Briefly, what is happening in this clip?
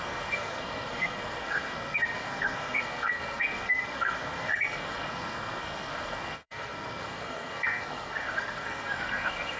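Caged yellow-vented bulbul (cucak trucuk) singing.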